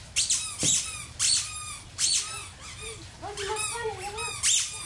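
A squeaky dog toy squeezed over and over: about eight short, sharp, high squeaks in quick succession, with a longer, lower wavering squeak about three and a half seconds in.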